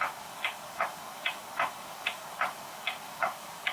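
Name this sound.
clock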